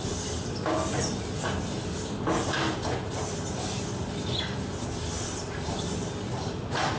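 A metal spoon stirring sesame seeds as they dry-roast in a stainless steel pan: a grainy scraping and rustle of seeds over the metal, with a few sharp clinks of the spoon against the pan, about half a second in, around two and a half seconds in and near the end.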